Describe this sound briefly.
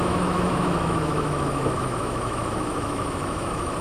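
Vehicle engines running on a roadside, a steady hum with a thin high steady tone over it.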